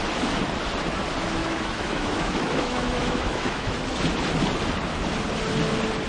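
Bow wave of a Maxi 95 sailboat rushing and splashing steadily as the hull cuts through the sea, with wind buffeting the microphone.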